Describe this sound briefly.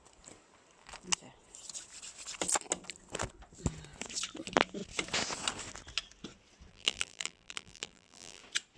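Handling noise.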